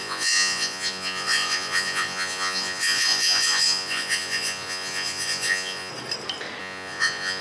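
Metal fork stirring in a ceramic plate, mixing the liquid ramen sauce with water: a string of clinks and scrapes against the plate. They are thickest around two and a half to three and a half seconds in, then thin out to a couple of last taps.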